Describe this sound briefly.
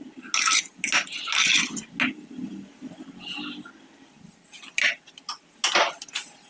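Metal fork scooping and spreading egg mayonnaise filling, clinking and scraping against ceramic plates. The sound comes as scattered short clinks and scrapes with quiet gaps between.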